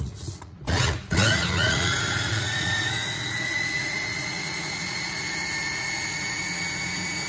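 Kenwood 500 W hand blender with chopper bowl switched on after a short burst about half a second in, then running steadily with a high whine as it blends cream cheese and condensed milk into a topping.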